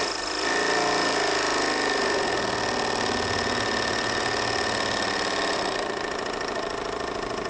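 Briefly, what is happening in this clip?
Bowman-Bryant BM valveless marine steam engine running fast under steam, a steady rapid mechanical beat with steam hiss.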